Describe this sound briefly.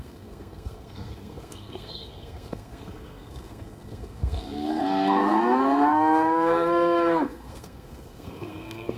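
Cattle mooing.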